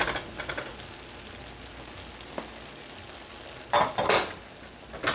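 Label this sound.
frying pan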